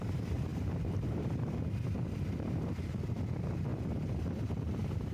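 Steady wind buffeting on the microphone of a moving motorcycle, a dense low rumble with the bike's engine running underneath.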